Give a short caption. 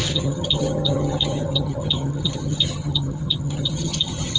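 Steady road and engine noise inside a moving car's cabin, a low rumble with hiss, broken by many short scattered clicks and ticks.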